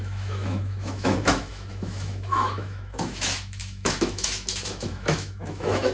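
Cardboard packaging being handled and pulled open: scattered rustles, scrapes and light knocks, over a steady low hum.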